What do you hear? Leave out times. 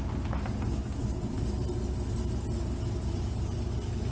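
GMC Sierra pickup's engine running steadily as the truck is driven into the garage.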